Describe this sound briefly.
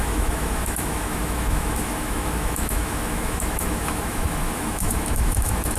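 Typing on a computer keyboard: scattered key clicks.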